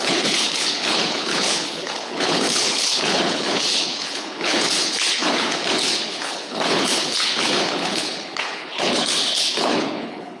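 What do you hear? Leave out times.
Step routine.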